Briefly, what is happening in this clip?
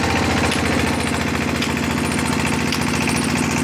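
Small stationary engine running steadily, driving a sugarcane crusher through long flat belts.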